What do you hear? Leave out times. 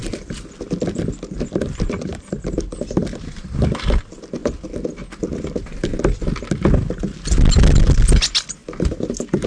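Blue tits and great tits pecking at suet balls and hopping on a ceramic plate close to the microphone: a busy run of quick taps and claw clicks, with loud fluttering thumps of wings as birds land and take off.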